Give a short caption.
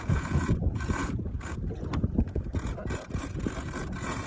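Fishing reel being cranked to wind in a hooked fish, the line under load, with wind rumbling on the microphone.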